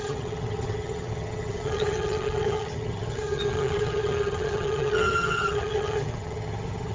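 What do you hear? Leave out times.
Kubota KH60 mini excavator's diesel engine running steadily under load, with a whine that comes and goes and shifts slightly in pitch as the hydraulics are worked.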